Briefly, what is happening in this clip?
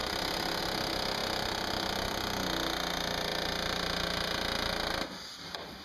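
Pneumatic air chisel hammering through a van's sheet-steel floor in several long bursts with short pauses between them.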